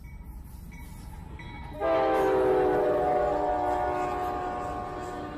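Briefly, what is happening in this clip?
Freight train rumbling as it approaches.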